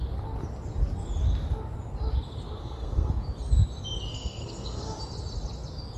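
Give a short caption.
Small woodland birds singing, with many quick high chirps and trills throughout.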